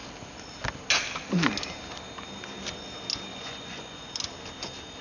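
Ratchet wrench with a hex-bit socket working the timing belt tensioner bolt loose, giving a handful of scattered sharp metallic clicks and clinks, the loudest about a second in.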